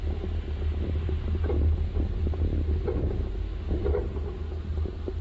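Steady low rumble of a vehicle driving over a rough, worn road, heard through a camera mounted on the vehicle, with a few light knocks from bumps.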